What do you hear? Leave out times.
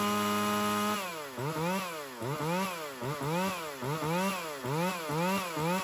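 Shindaiwa 1039S 40 cc two-stroke chainsaw engine being run on test.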